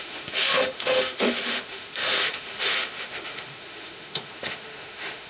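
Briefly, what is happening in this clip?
Plastic container of freshly poured wet plaster jiggled and knocked against a wooden tabletop to level it.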